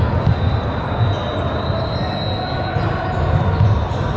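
Echoing ambience of a busy gym during a volleyball match: a steady hubbub of voices with scattered thuds of balls bouncing on the hardwood floor.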